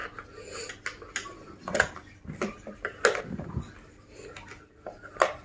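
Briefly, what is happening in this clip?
Irregular plastic clicks and taps as a toddler handles a plastic pencil box and its pencils, the box and pencils knocking against each other and the table.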